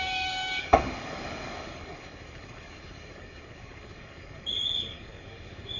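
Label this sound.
horn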